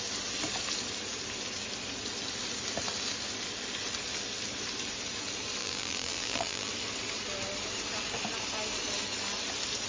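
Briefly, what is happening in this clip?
Raw chicken pieces sautéing with onion and garlic in oil in a pot, sizzling steadily.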